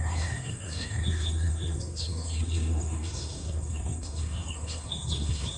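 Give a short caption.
Small birds chirping now and then, over a steady high hiss.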